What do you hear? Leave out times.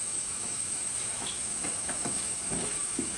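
A steady high hiss with scattered light clicks and taps from metal feeding tongs holding a rat against a plastic rack tub and its bedding.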